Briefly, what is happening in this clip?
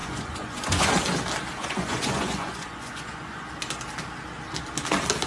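Ferrets scrambling through a clear, wire-ribbed plastic hose: irregular clicking and scratching of claws on the ribbed plastic.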